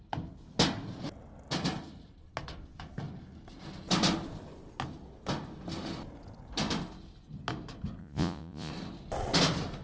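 Skateboards rolling over asphalt and a small launch ramp, with repeated sharp clacks and thuds of tails popping, boards hitting the ramp and landing, roughly every half second to a second.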